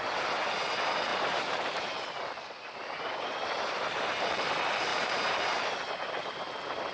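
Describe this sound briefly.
Bicycle tyres rolling fast down a dirt trail: a rushing noise with a faint hum whose pitch rises and falls with speed.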